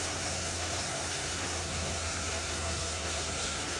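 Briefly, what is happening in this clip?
Chassis dyno cell with a VW Golf GTI on the rollers: a steady, loud rush of fan and roller noise, with high whines that fall slowly in pitch, like the rollers spinning down.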